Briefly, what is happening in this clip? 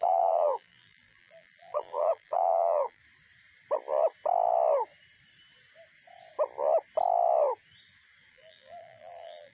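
Spotted dove cooing.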